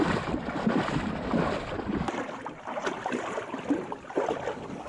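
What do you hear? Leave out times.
Irregular splashing and sloshing of a person wading quickly through shallow river water.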